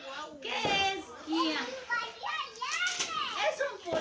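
Children talking and calling out in high voices, with an adult voice among them.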